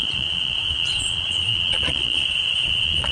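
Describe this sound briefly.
A steady chorus of crickets trilling, with a few faint bird chirps and a low rumble underneath.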